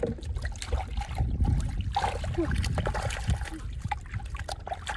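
Hands groping through shallow muddy water and soft mud, making a run of small wet splashes, squelches and trickles.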